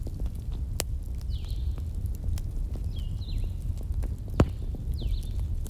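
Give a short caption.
Bonfire crackling, with small ticks throughout and three sharp pops, over a low steady rumble.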